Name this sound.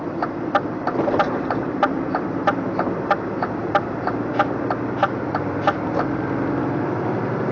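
truck engine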